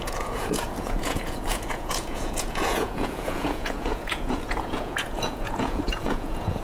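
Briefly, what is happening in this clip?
Close-miked chewing and biting of stir-fried satay squid, with small clicks of chopsticks on the dishes.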